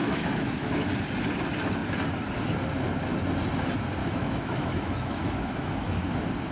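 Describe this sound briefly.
ALCO RS-1 diesel locomotive and its train passing close by, a dense running rumble.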